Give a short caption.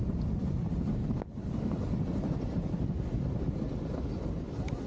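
Wind rushing over a helmet-mounted camera's microphone as a snowboarder rides downhill, mixed with the board sliding over the snow.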